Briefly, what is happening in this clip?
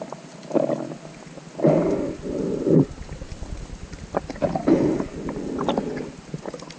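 Muffled water sounds heard through an underwater camera: irregular swishes and gurgles as a freediver moves.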